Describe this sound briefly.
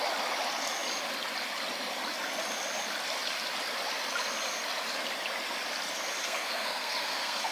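River water running steadily.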